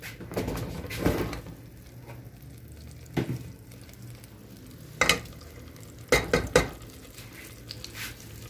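Margarine and a little oil sizzling faintly as they heat in a pot, with several sharp knocks and clatters of cookware, the loudest a quick cluster a little past the middle.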